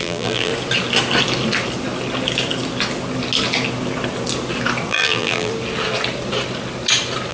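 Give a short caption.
Eating sounds: chewing and lip smacks on fettuccine Alfredo and sauce-soaked bread, with forks tapping and scraping on the plates. Scattered short clicks.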